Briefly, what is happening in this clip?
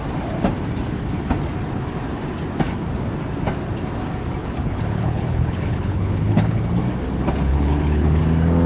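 Freight train of tank cars rolling past close by.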